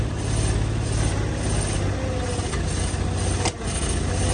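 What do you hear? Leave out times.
1953 GMC one-ton truck's inline-six engine running steadily while the hydraulic dump bed raises, with a faint whine over the engine and a few clicks.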